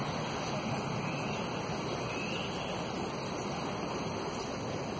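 Steady outdoor background noise, an even wash with no distinct events.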